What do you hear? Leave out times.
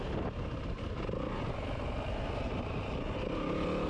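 Yamaha WR250F's 250 cc four-stroke single-cylinder engine running as the dirt bike is ridden, its revs rising and falling with the throttle.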